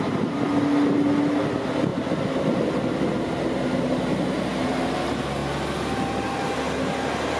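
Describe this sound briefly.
JR Kyushu's Aru Ressha, a diesel railcar train, moving off and running past close by.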